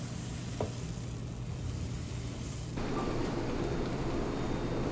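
Batter sizzling on a hot waffle-bread mold iron, crackling louder from about three seconds in. Before that there is only a steady low hum and a single click.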